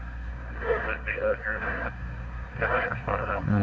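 A Uniden BCD536HP scanner's speaker playing thin, voice-like received audio in two short bursts, about a second in and about three seconds in, over a steady low hum, while stopped on 137.225 MHz AM in the military air band. The owner takes the signal for a spurious emission, not a real transmission.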